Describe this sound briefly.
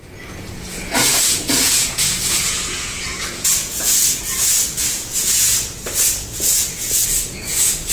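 A small bird chirping, a quick run of short high chirps repeated over and over.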